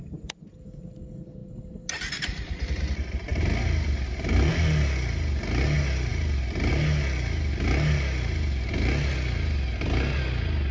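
A click, then a Bajaj Pulsar 150 BS6's fuel-injected single-cylinder engine is electric-started about one and a half seconds in and settles into a loud, steady run, swelling and easing about once a second.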